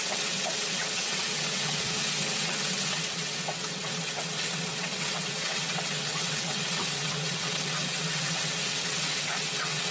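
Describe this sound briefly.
Pork neck, mushrooms and onions sizzling steadily on a hot grill pan, with a few faint clicks now and then.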